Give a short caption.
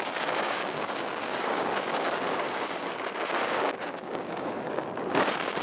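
Edges carving across groomed, hard-packed snow at speed: a rough hissing scrape that swells and eases with each turn, mixed with wind rushing over the microphone.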